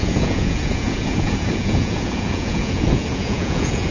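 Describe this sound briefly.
Freight train of empty container flat wagons rolling past at close range: a steady rumble of steel wheels on the rails, with scattered knocks from the wheelsets.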